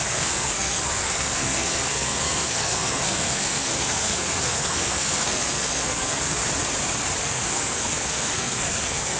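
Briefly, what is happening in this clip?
Man-made waterfall pouring down a rock wall.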